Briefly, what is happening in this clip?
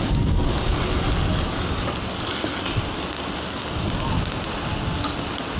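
Vegetables sizzling on a charcoal grill, with many small sharp crackles and pops from the coals, and tongs knocking against the grate as bell peppers are turned.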